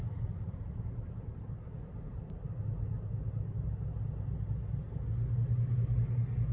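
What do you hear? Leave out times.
Road traffic passing on a nearby street.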